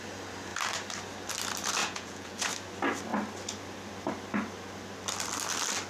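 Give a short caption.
Tarot deck shuffled by hand, an overhand shuffle: papery rustles and light taps of cards sliding and dropping onto the deck.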